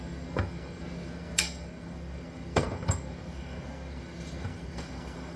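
Metal brake caliper parts being handled on a steel workbench, clinking and knocking: four sharp metal knocks, the two loudest close together about two and a half seconds in, over a steady low hum.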